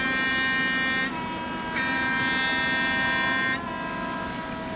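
Several boat horns sounding in long overlapping blasts. One loud, high horn blows twice, for about a second and a half each time, while lower-pitched horns hold on beneath it and past its end.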